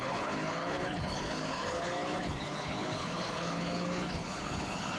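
Toyota GR Yaris 1.6-litre turbo three-cylinder under hard acceleration, heard from inside the cabin, with a whine from the straight-cut dog gears of its sequential gearbox climbing in pitch. A few sharp clunks come about a second in, midway and near the end; these are typical of the dog-box shifts.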